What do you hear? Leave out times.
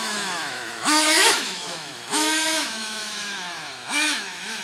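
Small two-stroke engine of a gas-powered RC truck, running between idle and several short throttle bursts, its pitch jumping up and falling back each time.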